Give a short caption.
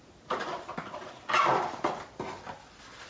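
Cardboard packaging being handled.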